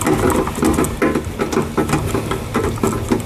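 Irregular light clicks and taps, several a second, of hand-tool work on a plasma cutter's sheet-metal cover as it is fastened back on.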